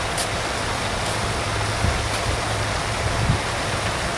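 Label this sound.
background noise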